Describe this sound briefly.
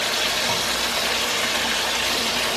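Boneless chicken thighs frying in hot oil in a nonstick pan, a steady sizzle.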